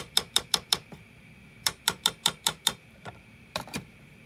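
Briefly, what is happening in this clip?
Light hammer taps on a metal scraper blade wedged under a nylon 3D print, to pop it off the printer bed.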